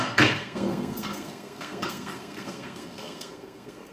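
Rustling of a black fabric bag being rummaged through by hand, loudest in the first half second, followed by a few light clicks and knocks of small items being handled.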